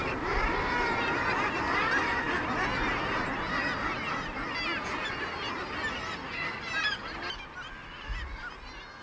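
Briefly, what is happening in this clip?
Seabird colony calling.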